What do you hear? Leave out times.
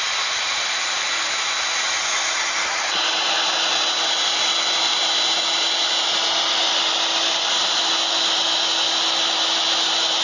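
CNC router spindle running at high speed while a 1/4 in 60-degree V-bit engraves lettering into cedar: a steady whine with the hiss of the bit cutting the wood.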